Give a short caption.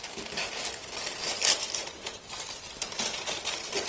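Dry dead leaves and papery stem sheaths of a Syngonium crinkling and snapping as they are pulled off by hand, with the foliage rustling. Irregular crackles throughout.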